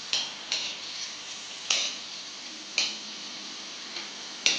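Pani puri dough discs frying in hot oil in a metal kadhai with a steady sizzle, and a perforated metal skimmer clicking sharply against the pan about five times as the puris are pressed and turned.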